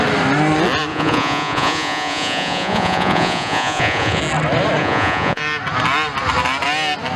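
Small 55cc mini motocross bikes racing by, their engines revving up and down over and over as the riders open and close the throttle.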